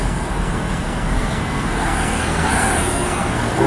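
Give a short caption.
Road traffic with a heavy vehicle driving past.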